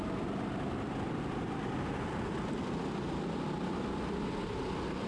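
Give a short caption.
200cc single-cylinder four-stroke kart engine (Kombikart Eco, GX200, 6.5 HP), heard onboard, running steadily while the kart sits on the grid.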